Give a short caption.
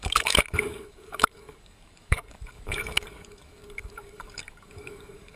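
Seawater sloshing, splashing and gurgling around a handheld camera as it dips in and out of the sea surface while swimming, in irregular loud bursts.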